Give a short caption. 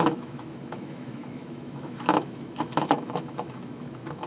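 Scattered light metallic clicks, scrapes and small jingles as a tool pries at the metal sound-module plate inside an open pocket watch case and the watch and its chain are handled.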